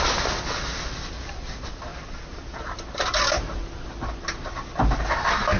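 Handling noise from plastic shop-vac accessories and packaging being taken out of the vacuum's canister: light rustling and scraping, with a low thump about five seconds in and a click just after.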